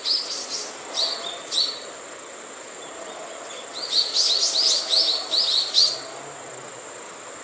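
A small songbird chirping: a few short rising notes, then a quick run of about ten rising chirps around the middle. A steady high-pitched insect drone continues underneath.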